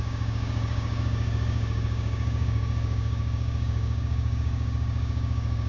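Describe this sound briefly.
1986 Honda VFR700 Interceptor's gear-driven-cam V4 engine idling steadily.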